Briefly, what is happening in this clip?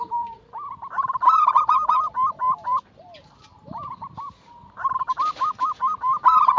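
Zebra dove (perkutut) singing.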